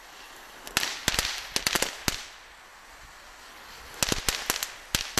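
Small category 1 crackling fireworks going off in two bursts of quick, sharp pops, the first about a second in and the second from about four seconds in.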